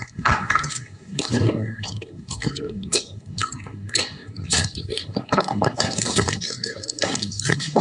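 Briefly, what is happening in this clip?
Eating sounds: wet smacking and chewing of rice taken with thin, watery sour dal, many small irregular clicks and squelches.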